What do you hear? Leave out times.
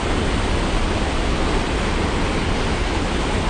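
Spillway outflow: water rushing steadily over and below a concrete dam spillway, a loud, unbroken churning white-water noise.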